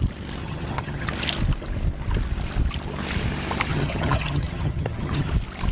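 Double-bladed kayak paddle strokes: the blades dipping and pulling through water with splashes and drips at irregular moments, over a steady rumble of wind on the microphone.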